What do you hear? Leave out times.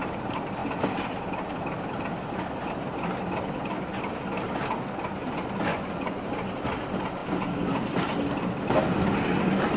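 Passenger coaches rolling out of a station, the wheels clattering over rail joints and pointwork with occasional sharp clicks and knocks.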